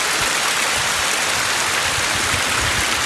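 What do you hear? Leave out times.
Steady, even rushing noise of open mountain air, with an unsteady low rumble beneath it, slowly growing fainter.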